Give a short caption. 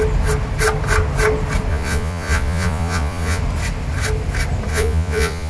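Threaded metal standoff being screwed by hand into the electric drive unit's housing.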